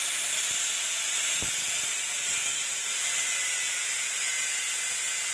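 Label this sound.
power tool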